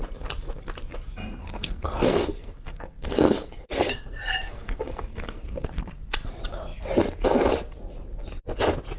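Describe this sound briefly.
Close-miked chewing of thick spicy noodles and shrimp, a steady run of wet mouth clicks, with several louder slurps or bites along the way.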